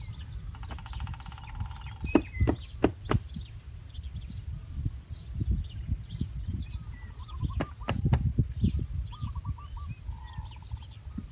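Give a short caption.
Birds calling in short repeated trills, with two longer buzzy rattles, over a low steady rumble.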